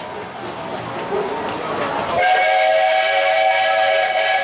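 Steam locomotive of the Cedar Point & Lake Erie Railroad rolling along, then its chime whistle blows one long blast of several notes at once over a steam hiss, starting about halfway through.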